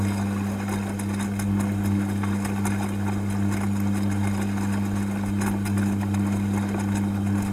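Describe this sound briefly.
Beko WTG front-loading washing machine turning its drum during the heating stage of a 90 °C wash: a steady motor hum with wet laundry and water churning in the drum, picked up from inside the detergent drawer.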